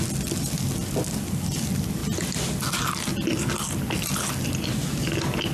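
Close-up chewing of a soft fried cream donut filled with matcha cream, with many short, soft mouth clicks.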